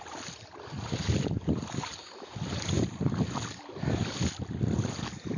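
Wind buffeting the microphone in irregular gusts, rumbling and swelling every second or so over a steady hiss of wind and water.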